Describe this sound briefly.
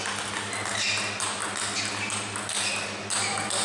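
Table tennis ball being played in rallies: a quick run of sharp clicks as it strikes the bats and bounces on the table, over a steady low hum.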